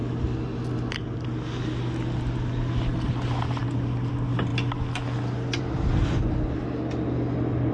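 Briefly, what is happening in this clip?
A steady low motor hum from the boat, with scattered clicks, crackles and the crinkle of a plastic bag as a crappie is fought, handled and landed by hand.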